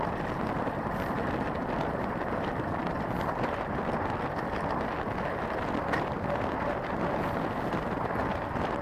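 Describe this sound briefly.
Trek 4900 mountain bike rolling fast over a gravel forest road: a steady rush of tyre-on-gravel noise with constant small clicks and rattles, and an occasional sharper knock from stones and bumps.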